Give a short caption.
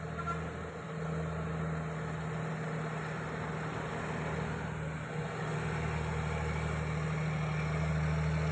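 Diesel engine of a heavy tanker truck running under load.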